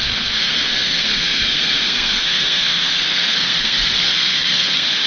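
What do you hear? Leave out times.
Underground stream cascading down a narrow cave passage: a steady, hissing rush of water. Its tone and loudness shift abruptly a few times.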